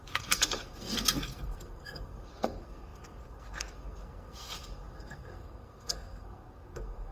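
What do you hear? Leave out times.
Scattered metal clicks and clanks of large slip-joint pliers gripping and working a brake caliper, squeezing the piston back in; the piston is a little seized.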